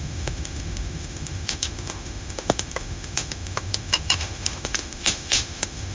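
A utensil clinking against a frying pan as food is served out of it: scattered single sharp clinks, about a second apart at first, with two loud ones close together past the middle.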